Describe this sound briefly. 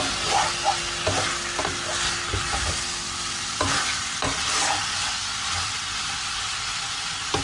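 Metal spoon clinking against a ceramic bowl in small irregular clicks as water is poured in from a mug and stirred into a powder, over a steady hiss.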